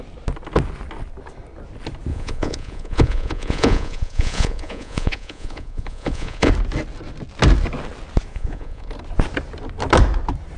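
Plastic radio bezel of a 2012 Hyundai Accent dash being pried at with a vinyl panel tool and a small flat-head screwdriver: irregular clicks, scrapes and knocks as the tool works the tight retaining clips, with a few louder clicks.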